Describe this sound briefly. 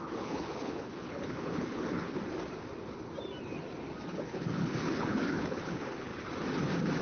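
Ocean surf.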